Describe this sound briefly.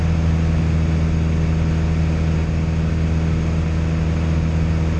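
Light single-engine propeller aircraft's engine and propeller droning steadily inside the cockpit in cruise flight, a constant low hum with an even rush of noise over it.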